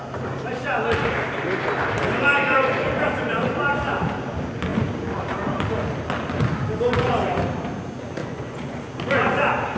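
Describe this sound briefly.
Basketball game in an echoing gym: indistinct voices of players and spectators calling out in several stretches, over scattered thuds of the ball bouncing on the hardwood floor.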